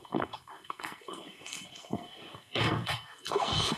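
A man drinking from a can: faint gulps and swallows, then a louder breath out about three seconds in, and a few soft clicks near the end.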